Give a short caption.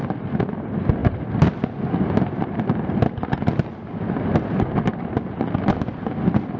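Aerial fireworks display in full barrage: dozens of sharp shell bursts at irregular, rapid intervals over a continuous rumbling, crackling wash.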